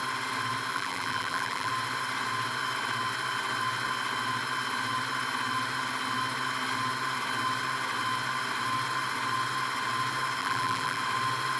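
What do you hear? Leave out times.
A few faint taps and clicks.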